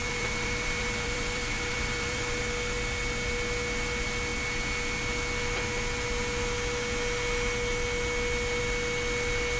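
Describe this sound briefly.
Kress 800 FME router spindle running at speed with a steady whine as a small bit cuts a finishing pass around a carved letter, the CNC's motors moving it along.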